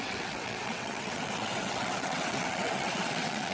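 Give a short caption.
Surf breaking and washing up over a pebble beach, with the rattle of stones dragged back by the wave's backwash.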